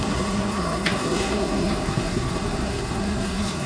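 Steady background machine hum made of several constant tones over a low noise, with a faint tick about a second in.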